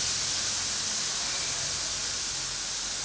Caminando por la fábrica de cerveza Quilmes (2).